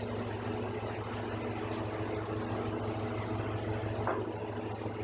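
Rikon 25-210H jointer-planer with its helical cutterhead running with no wood in the cut between jointing passes: a steady hum.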